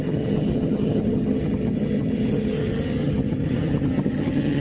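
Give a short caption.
BMW S 1000 RR sport bike's inline-four engine pulling at track speed, with a steady rush of wind.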